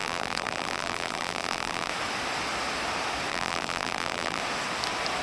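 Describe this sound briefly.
Rain falling steadily on wet pavement, an even hiss with no letup.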